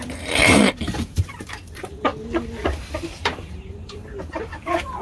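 Rooster clucking in several short, low calls, after a loud, brief rustle of its wings about half a second in as it hops down from its perch to the straw floor.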